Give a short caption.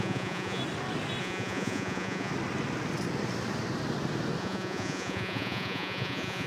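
Steady road and traffic noise heard while moving along a busy city street among motorbikes and cars.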